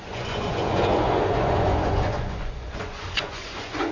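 Machine-room-less traction lift car running in its shaft: a rumble with a low hum that builds over the first second, holds steady, then eases off, with one sharp click a little before the end.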